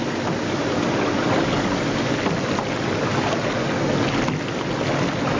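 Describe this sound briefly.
Milk running and splashing into a stainless-steel cheese vat, a continuous rushing of liquid.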